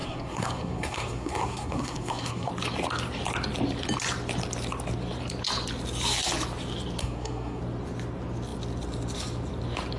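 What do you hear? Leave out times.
A French bulldog chewing a snack: a run of irregular wet crunches and clicks, over a steady low hum.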